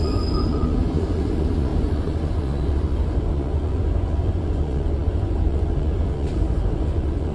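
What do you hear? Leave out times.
Steady low rumble of a passenger train running along the line, heard from inside the carriage: wheels on rails and the train's running noise.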